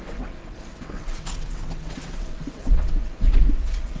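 Footsteps of shoes knocking on a wooden stage floor as a person walks, with a few louder low thumps near the end.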